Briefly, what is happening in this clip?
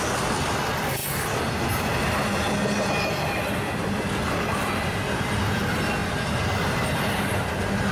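Norfolk Southern double-stack intermodal train's well cars rolling past at speed: a loud, steady rumble of steel wheels on the rails.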